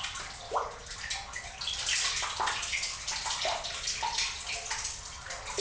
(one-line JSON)
{"title": "Kupiškis, Lithuania, in the well", "date": "2015-02-28 14:40:00", "latitude": "55.85", "longitude": "24.97", "altitude": "75", "timezone": "Europe/Vilnius"}